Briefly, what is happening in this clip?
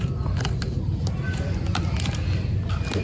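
Scattered faint clicks and creaks of hard plastic toy bicycle parts being pushed together as the handlebar is fitted.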